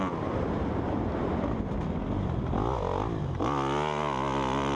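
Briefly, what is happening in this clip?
Dirt bike engine being ridden hard on a motocross track, its revs rising and falling over and over as the throttle opens and closes.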